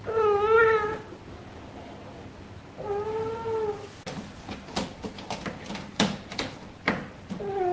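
Domestic cat meowing three times, each meow about a second long: the first wavers in pitch and the last falls at the end. Between the second and third meows comes a run of sharp clicks and knocks.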